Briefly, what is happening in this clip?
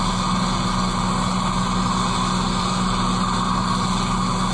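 Gleaner combine harvester running steadily while its unloading auger empties grain into a truck: an even, unchanging machine hum.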